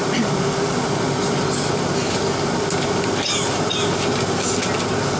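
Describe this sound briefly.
Airbus A330-200 cabin noise while taxiing: a steady hum and rush of the jet engines and cabin air.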